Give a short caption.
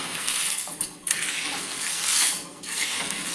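Stirring a pot of curry broth with snails in it: liquid swishing and sloshing in repeated strokes with short pauses between them.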